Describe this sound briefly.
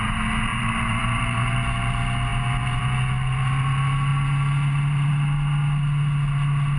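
Suzuki GSR600 motorcycle's inline-four engine running at steady road speed while riding.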